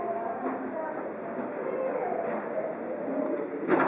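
Indistinct, muffled voices talking, with no words clear. A single sharp click comes just before the end and is the loudest moment.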